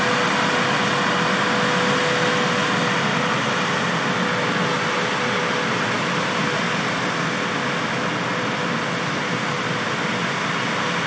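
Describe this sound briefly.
John Deere 8R-series tractor pulling an Amadas peanut combine as it picks peanuts: a steady drone of engine and threshing machinery with a constant whine through it.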